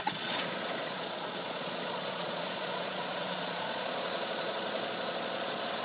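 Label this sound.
car engine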